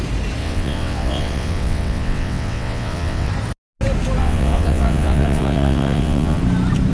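Road traffic: engines of passing vans, cars and motorcycles in a steady rumble, cut off by a brief dropout about halfway through, with people's voices in the background afterwards.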